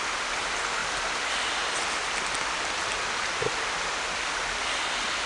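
Steady, even rushing noise of the open-air surroundings, with a short soft sound a little before three and a half seconds in.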